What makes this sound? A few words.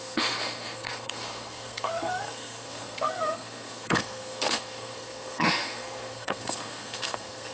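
cat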